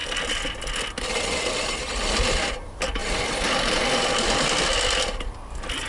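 Electric motor and propeller of a Sapphire DLG-type RC glider running under power with a steady whine, breaking off for a moment about two and a half seconds in and cutting off shortly before the end.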